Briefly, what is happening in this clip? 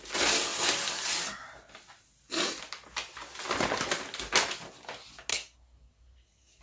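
Packaging crinkling and rustling as a mail package is handled and opened, in two long spells of irregular crackle.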